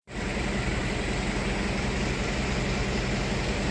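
A steady low hum under an even hiss from a running machine, cutting in a moment after the start and holding level with no change.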